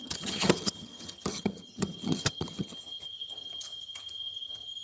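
Hands kneading and handling a lump of plasticine close to the microphone: soft rubbing with several small taps and clicks in the first three seconds, then quieter. A faint steady high-pitched tone runs underneath.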